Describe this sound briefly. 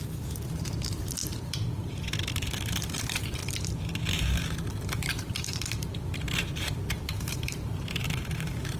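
Utility knife blade shaving flakes off a bar of dry soap held in the hand: an uneven run of crisp, crackly scrapes and crunches, with busier stretches of quick strokes.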